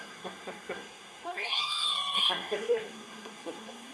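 A child's high-pitched squeal imitating a newborn piglet: one call of about a second that rises quickly and then holds.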